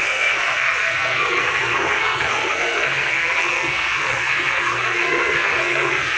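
Cement mortar spray gun hissing steadily as compressed air blows a stream of mortar onto a wall.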